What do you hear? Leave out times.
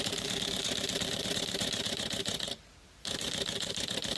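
Lutz Hielscher mini beam steam engine model, a tiny double-acting engine, started by hand at the flywheel and running with a fast, dense clicking of its piston and valve.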